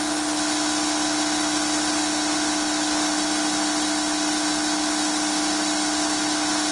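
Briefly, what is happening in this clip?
Pressure washer running steadily while its jet sprays the porch's wooden deck: a constant motor hum over an even hiss of spray, unchanging throughout.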